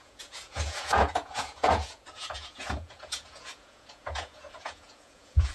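A few brief soft knocks and rubbing sounds at irregular intervals.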